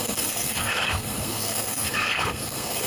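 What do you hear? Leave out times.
Dry, gritty sand-cement mix crumbling between the hands and sifting into a clay pot saucer.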